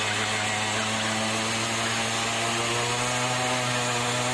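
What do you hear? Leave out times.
Simson Star moped's 50cc two-stroke single-cylinder engine held at high revs for a burnout, spinning the rear tyre.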